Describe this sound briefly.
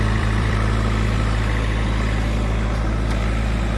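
Diesel engine of a JCB backhoe loader running steadily while its arm braces against a loaded sugarcane trailer to push it out of a rut.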